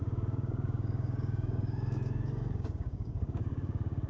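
Small motorcycle engine running as it is ridden, its pulsing note dropping a little under three seconds in as the throttle eases off. A few short rattles are heard along the way.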